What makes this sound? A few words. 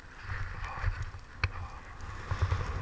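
skis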